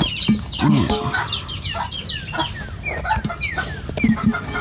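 A brood of chicks peeping: many short, high, falling cheeps in quick succession, with a few low clucks from adult hens mixed in.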